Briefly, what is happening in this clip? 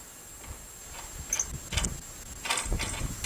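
A scattering of light mechanical clicks, knocks and scrapes.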